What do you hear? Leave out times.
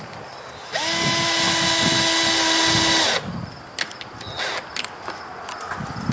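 Cordless drill driver driving screws into a garage door frame.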